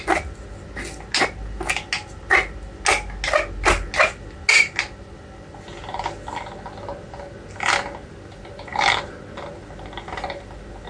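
Old two-speed breast drill being cranked by hand: a run of short clicks and rasps from its gears and crank, about two a second, loudest around four and a half seconds in, then a few fainter scrapes. The crank does not turn smoothly and stops along the way.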